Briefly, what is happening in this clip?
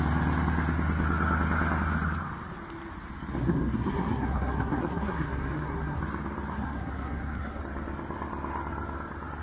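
Scania V8 truck with an open (straight-piped) exhaust running under power, a deep, steady engine note.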